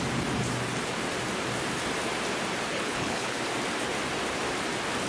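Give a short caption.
Heavy downpour of rain, a steady loud hiss.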